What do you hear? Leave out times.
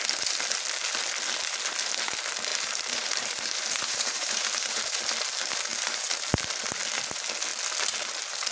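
Mussels, seafood and egg frying in batter in a nonstick pan, with a steady sizzle.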